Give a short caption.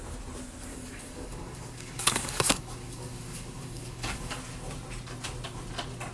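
Handling noise.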